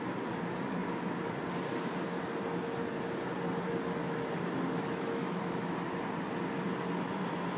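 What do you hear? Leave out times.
São Paulo Metro train standing at the platform, its onboard equipment running with a steady hum made up of several held tones.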